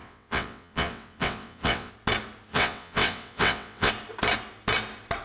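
Steady hammer blows on a punch held against the edge of the king pin bush in a Ferguson tractor's front axle housing: about thirteen evenly spaced metal strikes, roughly two a second, each ringing briefly. The blows collapse the bush inward at its split, loosening it so that it can be removed.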